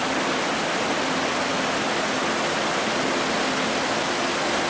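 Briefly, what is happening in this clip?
White water of the Mallnitzbach, a mountain stream, rushing over boulders and down waterfalls.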